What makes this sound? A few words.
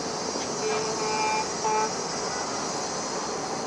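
horn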